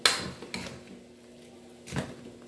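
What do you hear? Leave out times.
Metal ladle knocking and scraping against an aluminium pot as sauce is spooned over pieces of fish, with small splashes of sauce.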